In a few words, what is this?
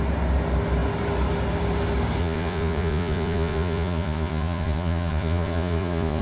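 excavator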